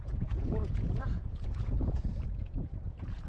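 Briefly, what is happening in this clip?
Wind buffeting the microphone over choppy open sea.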